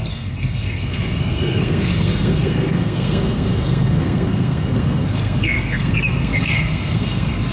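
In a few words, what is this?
animal chirps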